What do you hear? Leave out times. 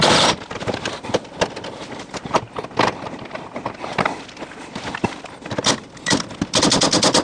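Scattered knocks and clunks of an over-the-range microwave being fitted to its mounting.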